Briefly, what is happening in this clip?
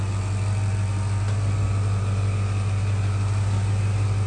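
Steady low hum of the 1966 Ford Thunderbird's 390 V8 idling, with the power convertible-top mechanism running as the top folds down.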